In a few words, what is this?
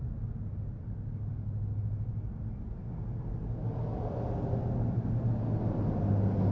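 vehicle engine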